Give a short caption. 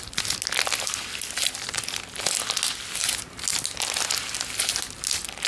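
Clear slime with blue and white bits mixed in, being stretched, folded and pressed by hand, crackling and squishing in uneven bursts of sharp little crackles.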